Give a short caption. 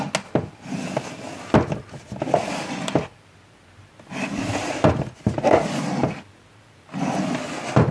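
Plastic Blu-ray cases handled one by one on a wooden shelf, clacking against each other and the shelf with some scraping.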